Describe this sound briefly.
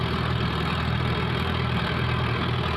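Mahindra Arjun tractor's diesel engine running steadily under heavy load as it hauls a fully loaded trolley up a dirt slope, its front wheels lifting off the ground.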